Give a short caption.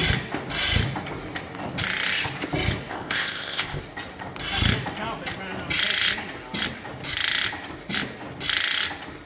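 15 hp Fairbanks Morse Model N single-cylinder engine running on propane.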